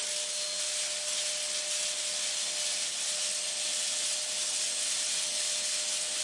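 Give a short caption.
Dirt Devil Power Reach multi-cyclonic bagless canister vacuum running steadily as its hose wand sucks along the carpet: a rush of air with a steady motor whine.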